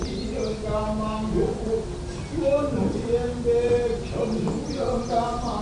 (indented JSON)
{
  "title": "실상사 Shilsang Temple - 실상사",
  "date": "2017-05-05 11:00:00",
  "latitude": "35.64",
  "longitude": "126.58",
  "altitude": "74",
  "timezone": "Asia/Seoul"
}